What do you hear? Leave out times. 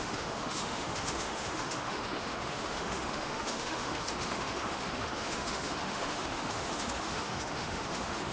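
Steady rain falling.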